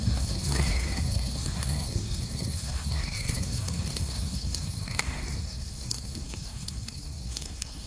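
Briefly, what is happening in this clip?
Outdoor night ambience fading in: insects chirring in a steady high pulse, with a handful of short croaking frog calls now and then, over a low rumble.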